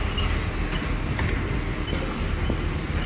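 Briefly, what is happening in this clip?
Speed-chain pallet conveyor line running: a steady low hum from its drive motors and chains, with scattered clicks and clunks as the steel tooling pallets move along the line.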